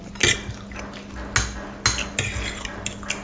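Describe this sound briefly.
Metal spoon and fork clinking and scraping against plates while eating noodles and rice, in many short irregular clicks, over a steady low hum.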